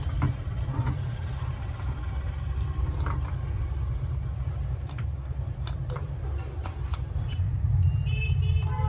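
Light clicks and taps of a screwdriver working on an induction cooker's circuit board, over a steady low rumble. Near the end come a few short high beeps, then a lower pitched tone.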